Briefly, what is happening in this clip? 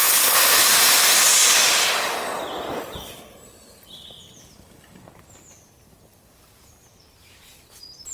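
Air hissing out of an inflatable tent's air beam through its red pressure valve: a short burst.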